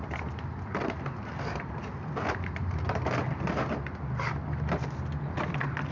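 A Rottweiler chewing and crushing a plastic jug, making irregular crackling crunches of the plastic, over a low steady hum.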